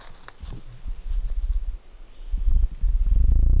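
Low rumbling noise on the microphone of a camera being carried through the woods, growing loud about two and a half seconds in, with light rustling and small knocks of movement in the first couple of seconds.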